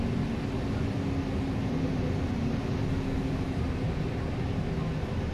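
Steady drone of a double-decker bus heard from inside the upper deck: engine and running noise with a constant low hum.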